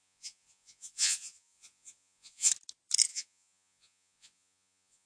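Small clicks and scratchy rustles from fingers and a pick tool working a terminal pin out of a plastic wiring-harness connector: a few short rustles in the first three and a half seconds, then a couple of faint ticks.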